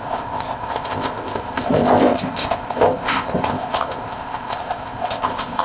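Irregular sharp clicks and plastic rattles of a distributor cap and its spark plug leads being handled and snapped back onto the distributor of a Suzuki Carry mini truck engine.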